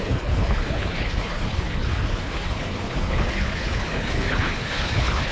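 Wind buffeting the camera microphone in a low, fluctuating rumble, over a steady wash of small waves breaking on a sandy beach.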